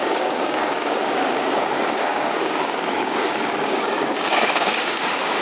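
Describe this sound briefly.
Helicopter rotors and turbine running close by.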